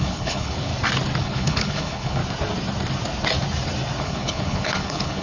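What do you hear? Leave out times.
Light clicks and ticks of seasoning and sugar being spooned into a wok of stir-fried cucumber and egg.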